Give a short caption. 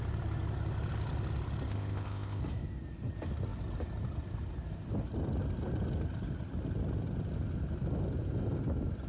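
Class 37 diesel-electric locomotive on the move, its English Electric 12CSVT V12 diesel engine running loud and steady. A high whistle rises and falls in pitch a few times over the engine.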